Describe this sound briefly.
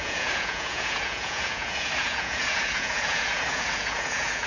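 East Coast electric express train passing through the station at speed: a loud rush of wheels on rail and air.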